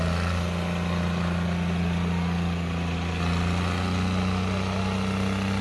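The diesel engines of a John Deere and a Farmtrac 6055 tractor are running hard at full load, pulling against each other on a chain. Together they make a steady, loud, low engine note.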